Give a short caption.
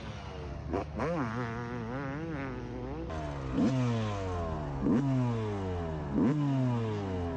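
1996 Honda CR250's single-cylinder two-stroke engine being ridden hard on a dirt track, its revs rising and falling with the throttle.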